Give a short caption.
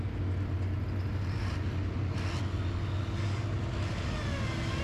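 An engine running steadily at an even pitch, with no rise or fall in speed.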